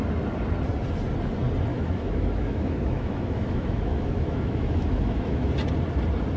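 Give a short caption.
Steady low rumble heard inside the cabin of a Ford Endeavour 3.2 five-cylinder diesel SUV driving on a dirt track: engine and tyre noise.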